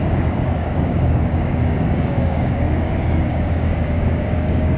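Distant whine of a small RC parkjet's brushless motor and propeller (A1510 2200kv outrunner on a cut-down 5-inch prop). Its pitch dips and rises about two to three seconds in, then climbs slowly near the end as the plane flies overhead. Under it runs a steady low rumble, which is the loudest sound.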